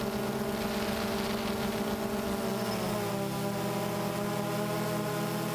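DJI Phantom 2 quadcopter's motors and propellers humming steadily as heard from the GoPro it carries, a stack of even tones whose pitch shifts slightly lower about two and a half seconds in as the drone changes speed.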